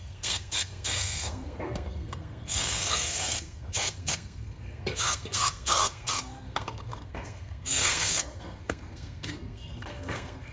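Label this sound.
spray can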